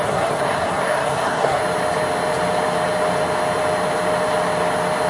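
A milling machine running steadily, its spindle turning an edge finder: a constant mid-pitched whine over an even mechanical hiss.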